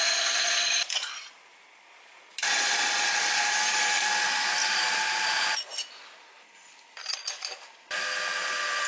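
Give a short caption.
Machine tools cutting aluminium plate. A milling machine drills in three short takes with a steady whine, split by brief silences and a few clicks.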